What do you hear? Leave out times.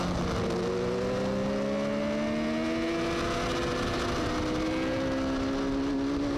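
Supersport racing motorcycle engine heard from an onboard camera, with wind rushing over the microphone.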